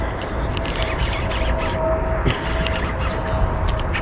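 Baitcasting reel being cranked against a heavy fish partly buried in weeds: a steady whir with faint ticking throughout.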